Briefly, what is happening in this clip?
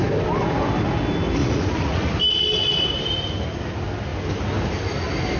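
Steady background noise of rain and a street.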